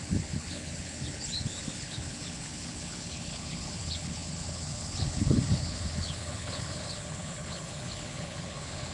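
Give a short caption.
Outdoor ambience: a steady hiss with faint, short high chirps scattered throughout and a few low bumps.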